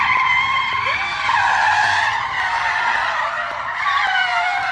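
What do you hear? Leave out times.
Car tyres squealing as a sedan drifts in circles on asphalt.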